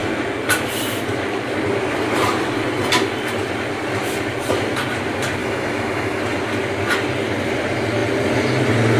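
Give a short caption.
Aluminium window-frame profiles clicking and knocking lightly as they are handled and fitted together, over steady background noise.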